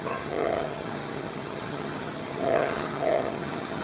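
Dogs barking faintly in the background, a few separate short barks.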